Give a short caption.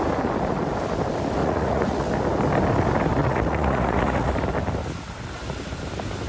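Wind buffeting the microphone on a moving boat, swelling and easing in gusts, over the boat's motor and water rushing past the hull.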